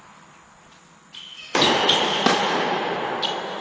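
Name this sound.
tennis ball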